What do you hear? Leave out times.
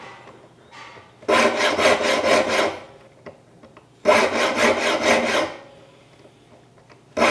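Saw file rasping across the teeth of a crosscut hand saw held in a saw vise, sharpening it.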